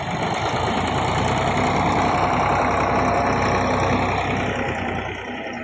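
Bull Power tractor engine running steadily under load while pulling a tillage implement through dry soil. It grows louder to a peak about halfway through, then fades.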